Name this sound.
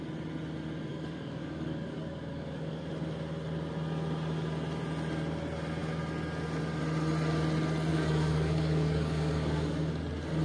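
combine harvester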